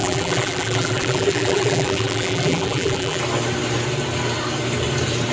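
Water pouring from the inlet into the tub of a Samsung top-load washing machine as it fills, a steady rushing splash.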